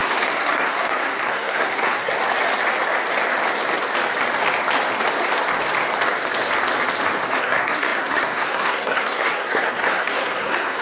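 A large audience applauding: dense, steady clapping from a full hall.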